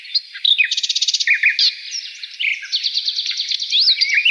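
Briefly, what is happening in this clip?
Many small birds chirping and trilling together, a dense chorus of overlapping short calls and quick up-and-down whistles.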